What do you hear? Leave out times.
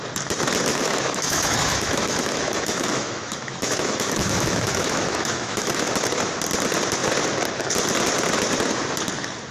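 Aerial fireworks bursting in quick succession, one report running into the next in a dense, loud, near-continuous barrage.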